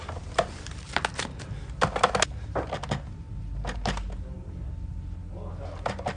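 Irregular light clicks and taps of objects being handled on a desk, over a faint low hum.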